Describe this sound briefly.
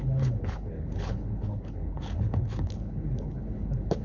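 Light clicks and taps of objects being handled, scattered irregularly, over a low steady hum.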